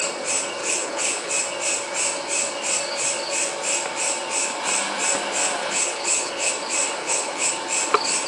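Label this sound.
cricket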